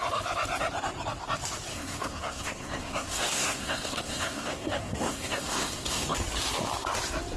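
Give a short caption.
A beagle panting while it digs in loose soil with its front paws, with repeated short scratches and scrapes of claws on dirt and grass.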